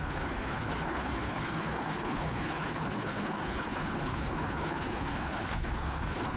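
Steady hiss and low rumble of background noise, with no distinct events.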